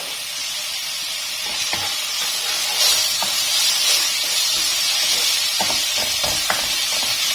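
Ground spice paste and canned beef corned beef sizzling in hot oil in a wok, stirred with a metal spoon that clicks and scrapes against the pan now and then. The sizzling grows a little stronger about two and a half seconds in.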